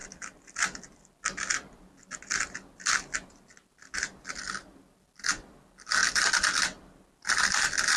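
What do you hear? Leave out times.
Plastic Rubik's Cube being turned by hand.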